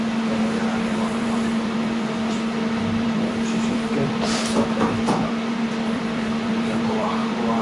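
Steady low electrical hum from the lab's equipment, one tone with a fainter higher overtone, with a few faint clicks and rustles over it.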